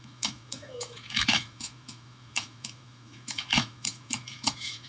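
Scattered faint clicks of a computer keyboard and mouse, with two louder clicks about one and a half seconds in and near four seconds, over a faint steady low hum.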